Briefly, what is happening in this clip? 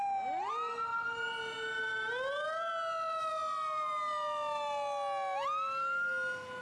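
Fire truck sirens wailing, several overlapping rising-and-falling wails.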